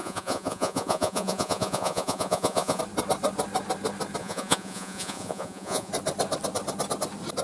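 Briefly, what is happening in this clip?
Large steel tailor's shears cutting biflex stretch fabric on a table.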